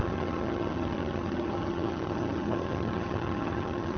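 Motorboat engine running steadily at speed, with wind and water rushing past.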